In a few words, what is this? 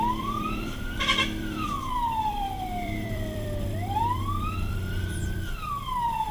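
siren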